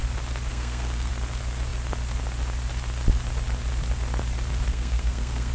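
Hiss and steady low hum of an old 16mm film's optical soundtrack, with a few scattered clicks and pops.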